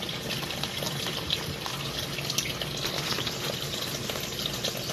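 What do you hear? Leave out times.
Steady background hiss with many faint scattered clicks and ticks.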